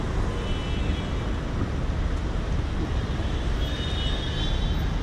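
Steady street traffic: cars and taxis driving past on a busy multi-lane road, a dense rumble of engines and tyres.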